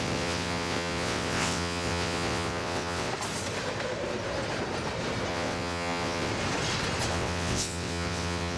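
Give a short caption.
Double-stack intermodal well cars of a freight train rolling past at steady speed: a continuous rumble of steel wheels on rail, with scattered sharp clicks and knocks as the wheels run over the track.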